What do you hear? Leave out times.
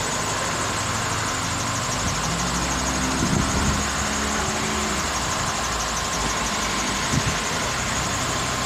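Level crossing warning bell ringing steadily while the barriers are down, over road traffic.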